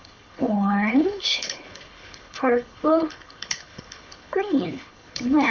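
A girl's voice saying a few short words, likely the band colours, with a few light clicks of small rubber bands being stretched onto a plastic Rainbow Loom pegboard between them.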